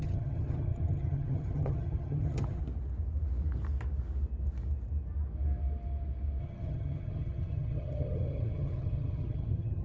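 Ride noise inside a GT6NU low-floor tram running along the track: a steady low rumble with scattered clicks and knocks. From about five and a half seconds in, a faint whine sinks slightly in pitch.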